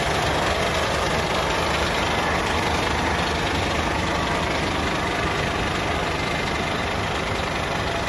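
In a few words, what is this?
truck engine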